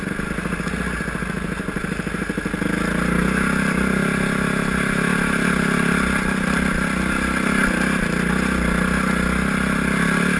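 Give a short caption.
Yamaha YZ250F dirt bike's single-cylinder four-stroke engine running and revving on a rough rocky trail, with scattered knocks and clatter as the bike bounces over stones.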